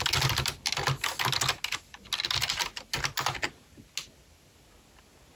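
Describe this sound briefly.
Typing on a full-size computer keyboard.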